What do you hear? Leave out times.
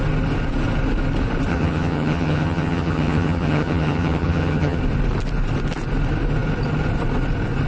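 Vehicle driving steadily along a rough road: a constant engine drone mixed with tyre and road noise, with a few faint knocks.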